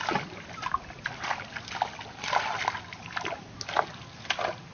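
Water splashing and sloshing in short, irregular bursts as a cast net is hauled in by hand.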